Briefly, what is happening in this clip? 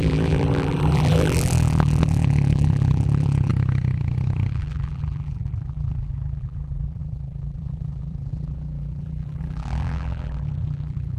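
KLX700R dirt bike's engine revving up and easing off as it is ridden around a dirt track.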